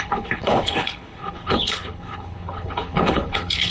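Utility knife paring and scraping excess wood out of a notch cut in a wooden roof rafter, in short scrapes and clicks that come in three bunches.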